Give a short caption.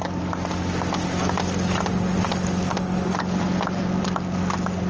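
A boat's engine running steadily with a low hum.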